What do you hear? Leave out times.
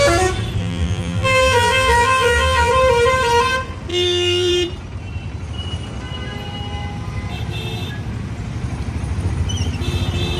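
Vehicle horns of several different pitches honking over a steady low traffic rumble.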